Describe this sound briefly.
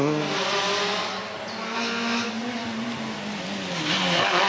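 Rally cars at full throttle on a tarmac stage: a Peugeot 206 rally car's engine revs hard through a corner.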